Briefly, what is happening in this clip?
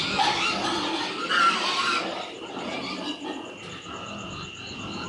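Rabbits eating star fruit and shuffling on a wire-mesh hutch floor.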